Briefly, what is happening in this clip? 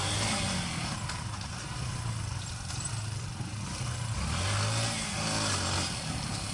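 Trail motorcycle's engine running while riding over a dirt trail, its pitch rising and falling with the throttle, with a steady rushing noise over it.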